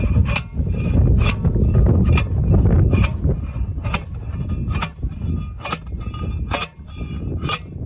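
A hand post driver clanging down on a steel T-post, driving it into the soil: about ten ringing metal strikes, a little under a second apart.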